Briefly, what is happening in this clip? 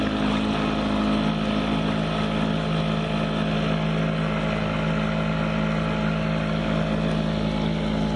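Suzuki DT3.5 two-stroke outboard motor running steadily, pushing a small boat along.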